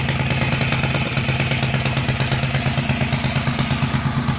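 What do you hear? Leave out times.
Modified Yamada 18 hp single-cylinder four-stroke engine, fitted with an open-bellmouth racing carburettor, running steadily at one speed with an even, rapid pulse.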